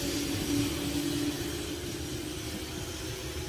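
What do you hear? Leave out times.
Tobu 6050 series electric train pulling out: a low rumble of wheels on rails with a motor whine that creeps up in pitch, fading as the train draws away.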